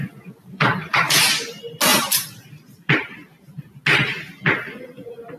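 Chalk writing on a blackboard: a run of about nine sharp taps and short scrapes at an uneven pace.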